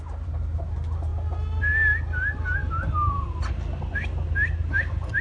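Clear whistled notes: a held note, a few wavering notes and a long falling glide, then four short rising whistles in quick succession.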